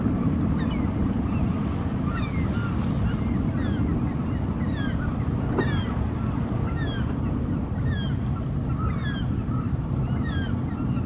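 Birds calling at the shore: short, high notes that fall in pitch, repeated about once or twice a second, over a steady low rumble. A single sharp click comes about halfway through.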